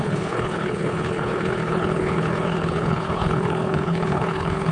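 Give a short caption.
Ducati Desmosedici GP5 990cc MotoGP bike's V4 engine idling fast and steady through its race exhaust.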